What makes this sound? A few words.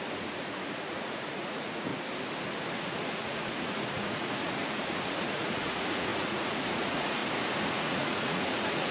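waterfall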